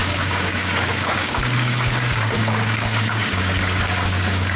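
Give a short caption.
Breaded pork cutlet rolls frying in a pan of hot oil: a steady sizzle.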